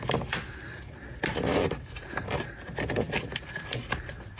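B58 engine's plastic oil filter cap and cartridge being pulled out of the filter housing and worked past hoses: scattered light clicks, knocks and scrapes of plastic on plastic, with a sharp click about half a second in and another about one and a half seconds in.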